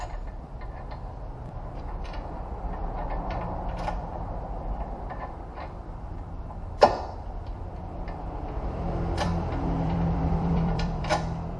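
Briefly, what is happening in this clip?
Irregular clicks and clinks of hand tools and metal parts being handled under a car.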